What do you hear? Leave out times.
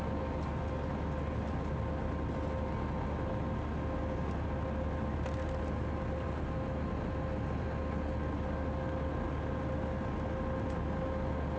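Jet airliner's turbofan engines running steadily at climb power after takeoff, heard inside the cabin over the wing: a deep rumble with a steady whine above it.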